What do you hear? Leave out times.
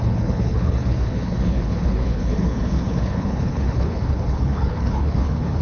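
Fuel dispenser pumping petrol through the nozzle into the car's tank: a steady low hum of the pump with the rush of fuel flowing.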